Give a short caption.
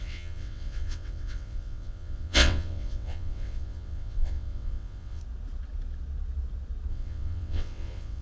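Air handler's blower running with a low, uneven rumble, its blower wheel loose on a failed hub so the unit vibrates hard.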